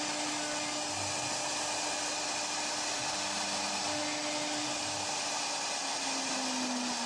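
2040 CNC router's spindle running at high speed, its bit engraving grooves into a fiberboard sheet: a steady high whine and cutting hiss. Beneath it, a lower tone starts, stops and glides in pitch as the head moves.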